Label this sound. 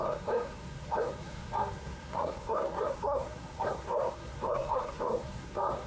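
animal call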